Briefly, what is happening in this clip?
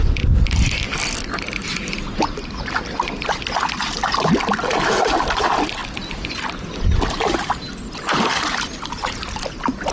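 Water splashing and sloshing in irregular bursts as a hooked trout thrashes at the surface near the bank and is scooped out with a landing net.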